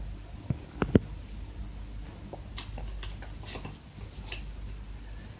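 Plastic bags crinkling and crackling under a cat as it grooms and shifts on them. Sharp crinkles come at the start and about half a second in, softer rustling follows, and there is one more crackle near the end.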